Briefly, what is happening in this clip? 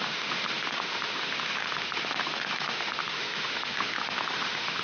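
Rain falling steadily: an even hiss with many small, irregular drop ticks.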